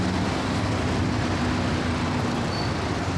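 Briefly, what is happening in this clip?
Steady city road traffic, with vehicle engines passing.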